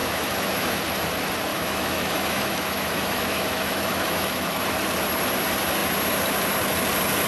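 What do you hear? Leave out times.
The 850 hp Albach Diamant 2000 wood chipper running under load as it chips logs fed in by its crane: a loud, steady machine noise with a constant high whine over it.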